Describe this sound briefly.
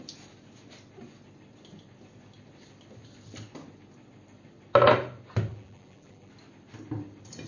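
Kitchen tap running into a sink with water splashing, in two spells.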